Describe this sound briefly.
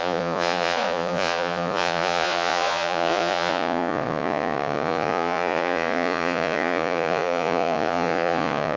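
Motorcycle engine riding laps around a wooden wall-of-death drum, revving, its pitch swinging up and down again and again as it circles and changes throttle.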